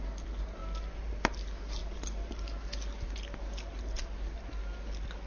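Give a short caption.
Close-miked eating by hand.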